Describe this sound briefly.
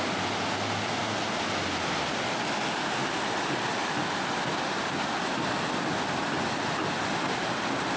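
Strong surf breaking and washing up a sandy beach.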